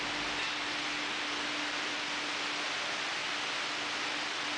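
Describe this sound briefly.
Steady factory-floor machinery noise: a loud, even rushing hiss with a low steady hum, with a few faint clicks.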